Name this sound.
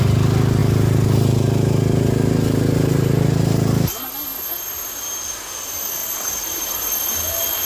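vehicle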